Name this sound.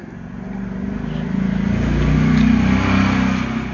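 vehicle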